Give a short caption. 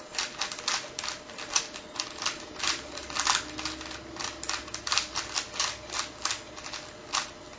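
Speedcube (3x3 Rubik's Cube with Cubesmith stickers) being turned fast by hand.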